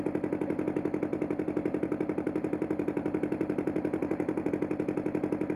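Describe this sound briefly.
Motorboat engine running steadily at an even speed, with a fast regular chugging pulse.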